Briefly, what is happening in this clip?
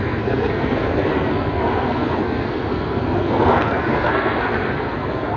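Jet aircraft engine running as the jet rolls away down the runway, a steady rushing roar that slowly fades as it moves off.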